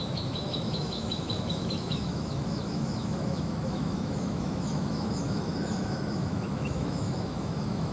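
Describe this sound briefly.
Insects keep up a steady high-pitched drone.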